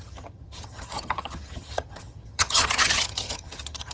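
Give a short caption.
Paper pages of a handmade journal, including coffee- and tea-stained papers, being turned one after another, each with a short rustle and flap.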